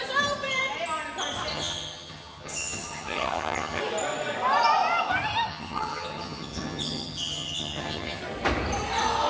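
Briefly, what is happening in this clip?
A basketball game in a gym: a ball bouncing on the hardwood court with scattered sharp impacts, under players and coaches calling out, all echoing in the hall.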